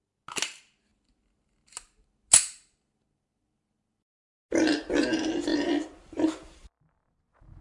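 Three sharp shots, the third the loudest, followed by a pig grunting for about two seconds.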